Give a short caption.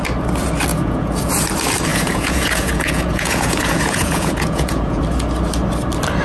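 Paper banknotes rustling and crinkling as they are handled and slid into a clear vinyl cash envelope: a faint string of irregular soft rustles and clicks.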